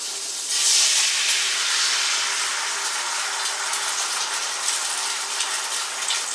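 Egg whites sizzling as they hit a hot, buttered Copper Chef 10-inch nonstick frying pan. The hiss starts suddenly about half a second in and slowly dies down.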